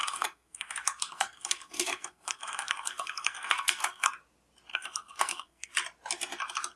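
Typing on a computer keyboard: quick runs of key clicks, broken by short pauses about half a second in and again past the middle.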